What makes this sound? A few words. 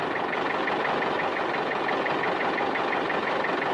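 tractor engine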